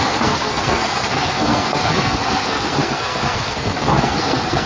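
Sea surf: waves breaking and foaming in a steady wash, with wind blowing across the microphone as a constant low rumble.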